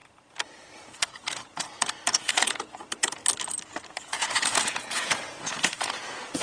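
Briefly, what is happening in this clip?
Plastic shifter bezel trim on the centre console being handled and snapped back into place.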